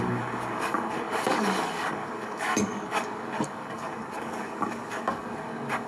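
Tennis balls knocking on an outdoor court: a few sharp, separate hits from the ball launcher, bounces and racket strikes, the loudest about one and a half seconds in.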